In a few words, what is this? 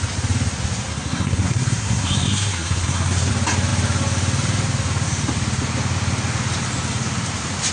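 auto-rickshaw engine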